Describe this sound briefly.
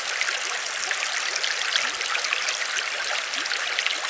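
Aquarium bubbling: a steady stream of small bubbles in water, a dense patter of tiny pops over a hiss, unbroken throughout.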